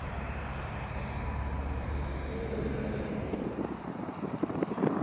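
Single-engine piston light aeroplane flying past: a steady drone from the engine and propeller with a deep hum, which falls away a little after halfway. It leaves a crackly, rustling noise of wind on the microphone with a few sharp clicks.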